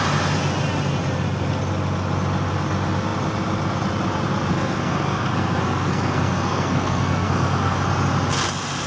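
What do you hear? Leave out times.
Diesel engines of an asphalt paver and a dump truck running steadily at close range while the truck feeds the paver.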